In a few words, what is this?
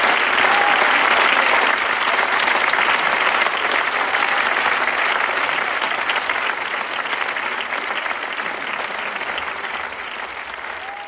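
audience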